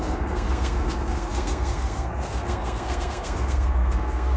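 Steady low machine hum, with a few faint light clicks and rubs.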